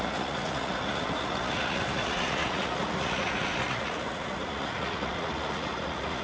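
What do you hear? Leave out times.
Small diesel shunting locomotive running steadily as it hauls a rake of freight wagons through a rail yard, with rail clatter and a few brief wheel squeals.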